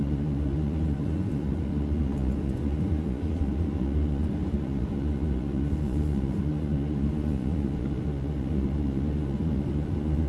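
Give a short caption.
Boeing 737-800 with its CFM56-7B turbofans at ground idle, heard inside the cabin: a steady low rumble overlaid with an even hum of several steady tones, while the jet sits still.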